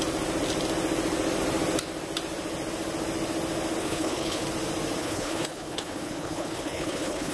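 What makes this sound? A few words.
machine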